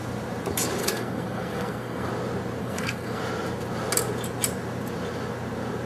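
A few small, sharp clicks and clinks from a soldering iron and tools being handled against a circuit board and its metal chassis, over a steady low background hum.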